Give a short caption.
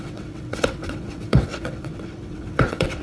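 Fingers peeling a foil seal sticker off a cardboard trading-card box: a few scattered soft clicks and ticks, with a faint steady hum underneath.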